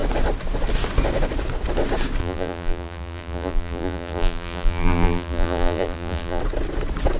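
Hongdian 1861 Black Forest brass fountain pen's fine #5 nib scratching across lined notebook paper in quick, irregular strokes as words are written fast; the nib keeps up with the quick writing.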